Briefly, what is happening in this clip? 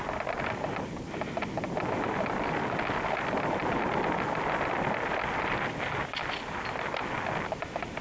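Wind and road noise rushing over the microphone of a camera on a moving bicycle, with a steady scatter of small clicks and rattles from the bike on the pavement.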